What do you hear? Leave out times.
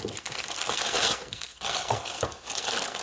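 Thin packing paper crumpling and crinkling in irregular bursts as a saucer wrapped in it is pulled from a cardboard box and unwrapped.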